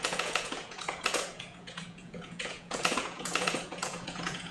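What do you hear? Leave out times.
Fast typing on a computer keyboard: dense runs of key clicks in bursts.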